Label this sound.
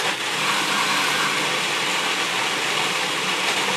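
food processor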